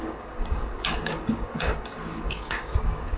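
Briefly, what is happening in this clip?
Black plastic parts of a soldering-station magnifier, the small lens ring and its clip-on holder, handled and fitted together, giving a handful of faint, sharp clicks.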